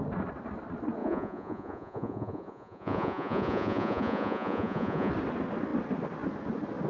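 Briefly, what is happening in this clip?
Thunder rumbling in a thunderstorm. A long low rumble fades.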